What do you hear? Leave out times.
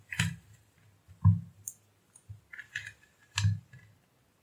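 Clicks and knocks of a small mains transformer and its wire leads being handled and set down on a workbench.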